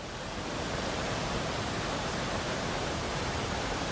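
Large fountain's water pouring off the top and splashing steadily into its basin, a constant rushing that grows a little louder in the first second.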